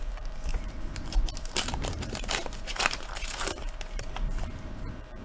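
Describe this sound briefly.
Baseball trading cards being handled and flipped through by hand.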